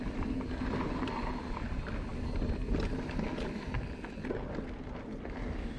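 Mountain bike rolling over a dry dirt and loose-rock trail: a steady rumble of tyres on gravel and the bike rattling, with scattered small clicks.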